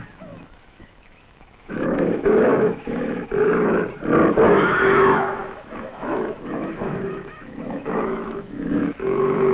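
A tiger growling and roaring in repeated rough bursts, starting about one and a half seconds in and getting louder near the end.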